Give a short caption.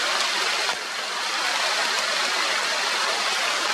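Steady heavy rain falling on rainforest, a constant hiss with scattered sharp ticks of drops striking near the microphone.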